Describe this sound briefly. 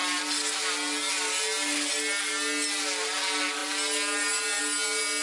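Cordless drill running under load against charred wood, its motor whine rising and falling in pitch over a steady grinding hiss from the bit in the charcoal.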